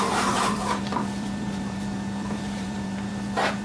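A plastic sugarcraft cutter rubbing and scraping as it is pressed and slid around over modelling paste on a plastic cutting mat, strongest in the first second and ending with a click. A brief rustle comes about three and a half seconds in, over a steady low hum.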